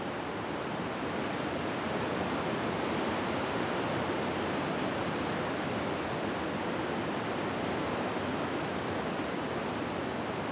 Soundscapes > Nature
garden strong wind ile callot
generlae ambiance of wnd in vegetation, big trees and shrubs.
field-recording, garden, gusts, nature, outside, trees, wind